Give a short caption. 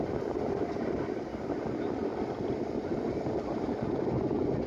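Yanmar 829 hp marine diesel engine of an express riverboat running hard at speed, a steady roar mixed with the rush of its wake.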